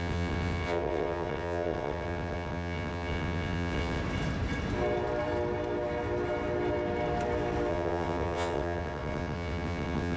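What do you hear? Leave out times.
CSX freight train of tank cars and boxcars rolling past a grade crossing: a steady rumble of steel wheels on rail with clickety-clack over the joints.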